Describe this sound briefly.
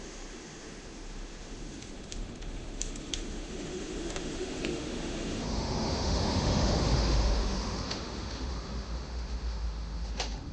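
Road noise from riding a road bike.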